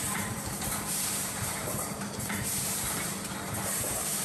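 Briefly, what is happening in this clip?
Pneumatically operated aerosol can filling and crimping machine running: a steady mechanical hum with scattered sharp clicks and swells of air hiss.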